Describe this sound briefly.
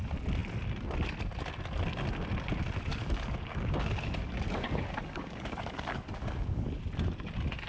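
A mountain bike riding fast down rough dirt singletrack, heard from a chest-mounted camera. Wind buffets the microphone, and the tyres rumble over dirt and rocks while the bike clatters with frequent short knocks.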